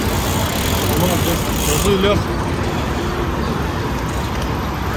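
Busy city street ambience: a steady traffic rumble, with brief snatches of passers-by talking about one and a half to two and a half seconds in.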